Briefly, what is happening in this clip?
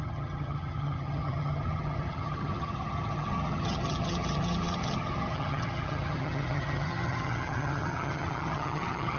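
Semi-truck diesel engines running as the rigs pull past one after another.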